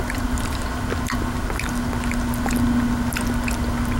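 Close-miked mouth sounds of a person eating a spoonful of semolina porridge with cherries: soft chewing with small wet clicks, and one sharper click about a second in. A faint steady low hum runs underneath.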